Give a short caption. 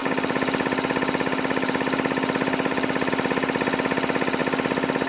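Matsubara CMH 114A two-stage piston air compressor, driven by its electric motor, running steadily.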